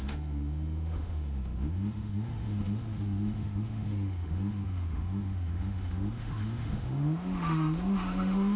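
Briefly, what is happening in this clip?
Drift car's engine heard from inside the caged cabin, revs rising and falling over and over as the throttle is worked through drifts, with tyres squealing.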